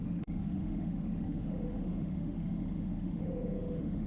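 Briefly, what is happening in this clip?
Boeing 767-300ER engine and airflow noise heard inside the passenger cabin beside the wing: a loud, steady low rumble that does not change.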